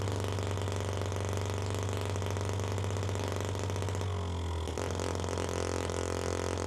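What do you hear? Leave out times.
M12 miniature single-cylinder four-stroke engine running on a hydrogen-oxygen mix.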